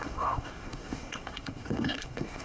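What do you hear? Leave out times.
Twigs and dry branches snapping and crackling underfoot and against the body, with rustling through leaf litter and undergrowth: a stalker pushing through woodland cover while getting a shot roe doe out. A run of sharp cracks.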